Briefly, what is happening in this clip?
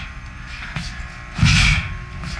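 Sharp snaps of a Taekwon-Do uniform and thuds of bare feet landing on the floor as the techniques of a pattern are struck, about seven in a row at uneven intervals.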